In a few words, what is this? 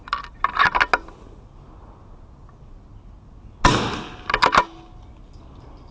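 rifle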